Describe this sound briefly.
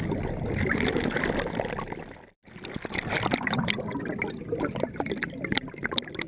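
Scuba diver's breathing through a regulator underwater.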